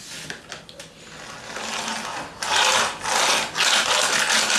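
Small plastic toy rolled across a tabletop on its little wheel, a rasping rolling noise that builds about two seconds in and comes as four loud surges.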